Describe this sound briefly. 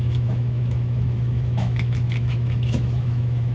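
Filleting knife scraping along the bones of a large stone flounder as the fillet is cut free.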